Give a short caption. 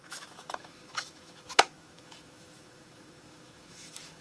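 Plastic clicks, snaps and rubbing as the casing and lid of an HPRT Qutie mini thermal label printer are handled. The clicks come scattered.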